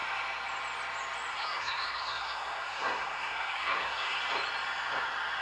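Steam locomotive working: a steady hiss of steam, then from about halfway the exhaust chuffs begin, one beat every half second or so and quickening.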